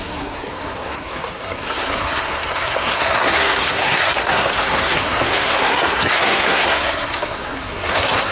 尖鹿里, Shimen District - Water sound
Traffic Sound, Water sound
Zoom H4n